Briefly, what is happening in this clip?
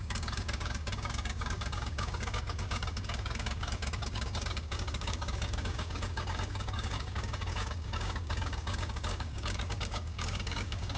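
1929 Ford Model A rat rod's 305 V8 engine on twin carburettors, idling steadily.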